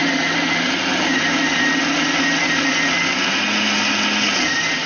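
Electric mixer grinder running steadily, wet-grinding grated fresh coconut with water to extract coconut milk.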